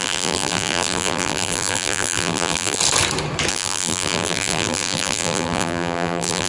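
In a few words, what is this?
plastic wrapper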